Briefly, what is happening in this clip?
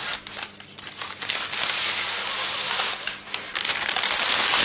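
Baking paper crinkling and rustling with sharp crackles as it is unwrapped from a rolled cake.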